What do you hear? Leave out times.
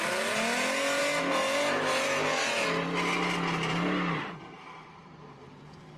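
Muscle car engine at full throttle, heard inside the cabin on a drag-race run. Its pitch climbs in rising sweeps through the upshifts.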